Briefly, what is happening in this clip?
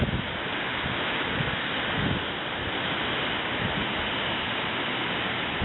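Strong post-tropical storm wind gusting through trees with heavy rain, a steady loud rushing noise. Repeated gusts buffet the microphone with short low thumps.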